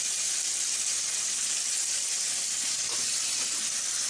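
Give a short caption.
Bathroom sink faucet running, a steady hiss of water falling into the basin.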